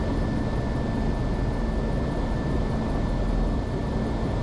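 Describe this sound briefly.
Airbus EC135 helicopter's twin Pratt & Whitney 206B2 turboshaft engines running steadily, heard inside the cockpit, with a steady high-pitched whine over the even rumble.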